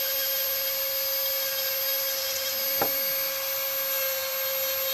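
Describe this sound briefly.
Dremel rotary tool on a flex shaft running at a steady high whine while its burr grinds into wood, with the rasp of the bit on the wood throughout.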